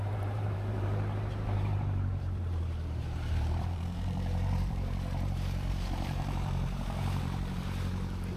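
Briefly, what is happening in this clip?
Tour boat's engine running with a steady low hum.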